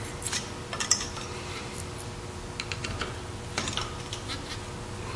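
Light, scattered metallic clicks and ticks of a wrench and screwdriver working a valve-lash adjuster screw and its lock nut on an ATV's rocker arms, the loudest click a little under three and a half seconds in.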